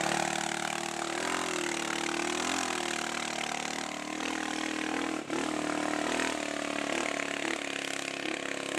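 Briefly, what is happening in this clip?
Off-road dune buggy engine revving and bogging as the buggy drives up a muddy creek bed, its pitch rising and falling.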